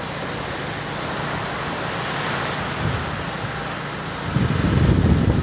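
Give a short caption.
Typhoon wind and heavy rain: a steady rushing noise.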